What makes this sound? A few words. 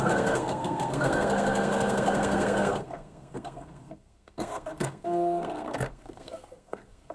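sewing machine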